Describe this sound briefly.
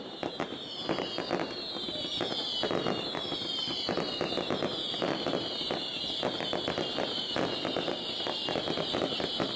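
Aerial fireworks display: a dense, continuous barrage of bangs that starts abruptly, with many overlapping short whistles falling in pitch throughout.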